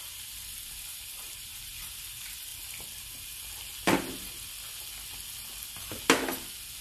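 Chunks of black pork sizzling steadily on a grill plate, a continuous high hiss. Two short, sharp knocks sound about two seconds apart in the second half.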